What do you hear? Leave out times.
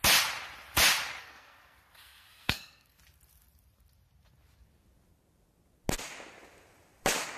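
Firecrackers exploding one after another: a string of sharp bangs, three close together and a smaller one.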